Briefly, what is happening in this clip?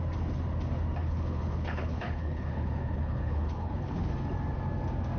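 Volvo D7C diesel engine of a Volvo B7TL bus running under way, heard from inside the passenger saloon: a loud, deep, steady drone with a whine that slowly falls in pitch and scattered body rattles.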